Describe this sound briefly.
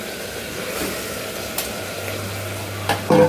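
Steady sizzle of dal, rice and spices frying in ghee in an open pressure cooker.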